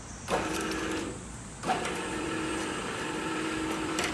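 The block clamp machine's electric motor and reducer run, winding the steel wire to lift a clamped row of four hollow concrete blocks. It hums steadily for about a second, stops, then starts again with a jolt and runs for about two seconds before cutting off.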